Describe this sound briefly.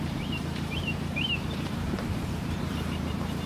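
Narrowboat's diesel engine running at idle.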